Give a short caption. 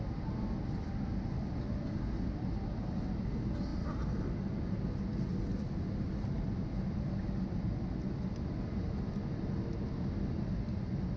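Steady low rushing noise of a jet airliner's engines and airflow, heard inside the cabin during the descent toward landing.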